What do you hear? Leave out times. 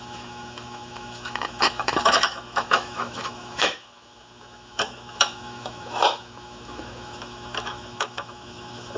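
Scattered clicks and small knocks from handling a stopped scroll saw and workpiece: the blade is threaded through a drilled entry hole and clamped in the saw's upper blade holder.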